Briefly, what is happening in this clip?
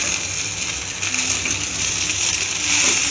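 Silicone spatula stirring and turning poha (flattened rice) in an iron kadhai over a gas flame: a steady soft scraping and rustle with a light sizzle.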